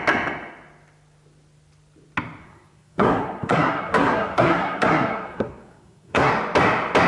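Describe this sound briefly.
Wooden mallet striking a maple dining chair frame, knocking its glued joints apart.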